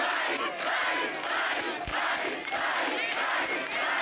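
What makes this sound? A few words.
crowd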